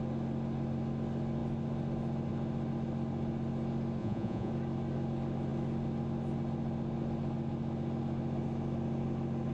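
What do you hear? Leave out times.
Mercedes-Benz Conecto city bus heard from inside the cabin, its OM936 six-cylinder diesel running with a steady hum that holds one pitch throughout, neither revving up nor dropping.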